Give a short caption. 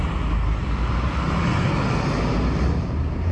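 Loaded tri-drive diesel logging trucks and road traffic: a steady low engine rumble.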